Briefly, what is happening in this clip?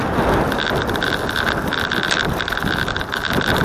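Wind buffeting the microphone of a camera travelling along a road, over a steady rumble of wheels on the road surface, with scattered knocks from bumps.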